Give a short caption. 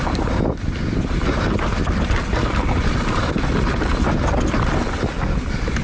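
Wind rushing over the camera microphone and mountain-bike tyres rolling fast on a dirt trail descent.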